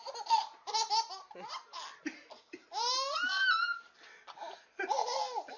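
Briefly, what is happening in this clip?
A baby laughing hard in repeated high-pitched bouts, with short breaths and pauses between them.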